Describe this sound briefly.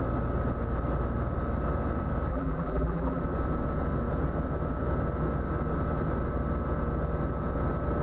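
Light aircraft's engine and propeller droning steadily, heard from inside the cabin.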